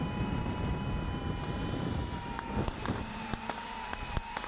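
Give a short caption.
Quadcopter's electric motors and propellers whining, heard through the onboard camera, the several tones sliding up and down as the throttle changes. Sharp fireworks cracks and pops go off throughout.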